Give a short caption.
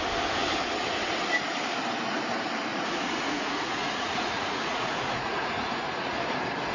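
Passenger train hauled by a ChS4 electric locomotive passing close by, its coaches' wheels running on the rails.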